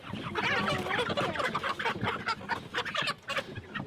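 A crate of white broiler chickens clucking in many short, overlapping calls as a bird is caught and lifted out by hand for processing.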